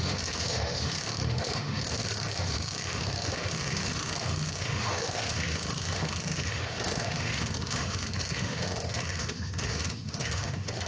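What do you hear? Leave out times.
Super Hyperion Beyblade spinning top whirring and rattling on the plastic floor of a Beyblade stadium, slowly fading as it loses spin in a stamina run.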